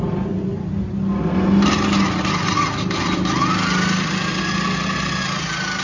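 Power drill spinning a spring-loaded cylinder hone inside an engine block's bore, the hone stones grinding against the cylinder wall with a steady drone. About three and a half seconds in, a higher whine rises and holds.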